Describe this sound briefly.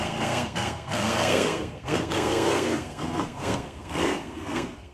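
Rock-racing buggy's engine revving hard in rapid repeated throttle blips as it crawls and bounces up a rocky climb, with many sharp knocks and cracks mixed in.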